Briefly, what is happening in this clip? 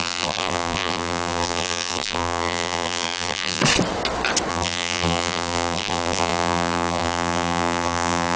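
Irregular metallic clinks, clicks and knocks as an antique Willcox & Gibbs hand-crank sewing machine is handled and turned over.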